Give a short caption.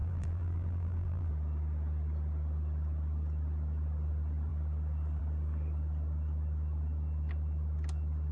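Steady low machinery hum at an even level throughout.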